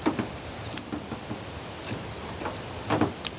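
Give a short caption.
Intermittent handling noises: short rustling and crinkling bursts with scattered light clicks and scrapes.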